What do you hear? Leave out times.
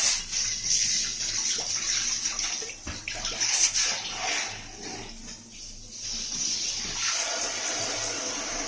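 Water spraying from a hand-held shower hose onto a motorcycle wheel rim and tyre, a steady hiss as it washes blue tyre sealant off into a toilet bowl. A few knocks come as the wheel is handled.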